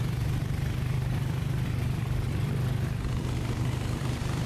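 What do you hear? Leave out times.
Engine of a long wooden river boat running at a steady speed under way, a constant hum that holds its pitch throughout.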